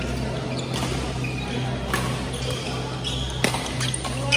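Badminton racket strikes on a shuttlecock during a rally, several sharp clicks with the two loudest near the end, along with short high squeaks of shoes on the wooden court. A steady low hum runs underneath.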